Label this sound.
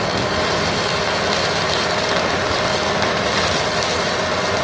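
welding arc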